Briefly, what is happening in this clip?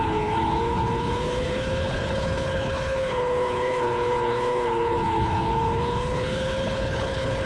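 Onboard sound of a winged 600 micro sprint car's 600cc motorcycle engine running hard around a dirt oval.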